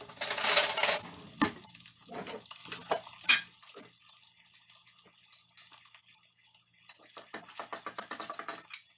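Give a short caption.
Kitchen clatter: scattered clinks and knocks of dishes, pans and cutlery, over a faint low hum.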